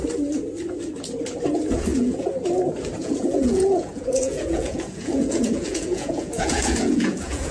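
A flock of Malwai fancy pigeons cooing continuously, many birds overlapping, with a brief flutter of wings near the end.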